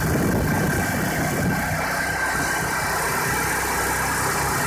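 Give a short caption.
Buffalo Turbine skid-mounted leaf blower running steadily at working speed: its 23 hp Kohler engine and turbine fan make a loud, continuous rush of air with a steady high tone over the engine's drone.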